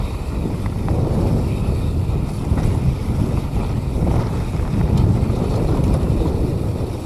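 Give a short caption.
Mountain bike riding fast down a dirt singletrack: a steady rumble of knobby tyres on the trail mixed with wind buffeting the action camera's microphone, swelling and easing with the terrain, with a few short clatters from the bike over bumps.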